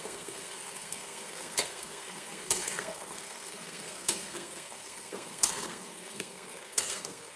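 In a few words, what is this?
frying food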